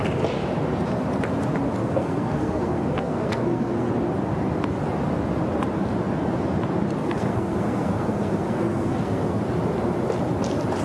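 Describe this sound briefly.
Indistinct murmur of spectators' voices over steady ambient crowd noise, with a few faint knocks.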